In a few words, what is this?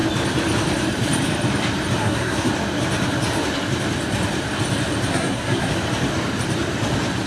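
freight train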